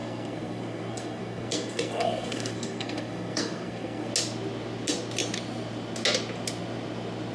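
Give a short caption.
Torque wrench ratcheting and clicking on the Kawasaki FJ180V's side-cover bolts as they are tightened to 80 inch-pounds in a crisscross pattern: irregular sharp metal clicks, some in quick runs.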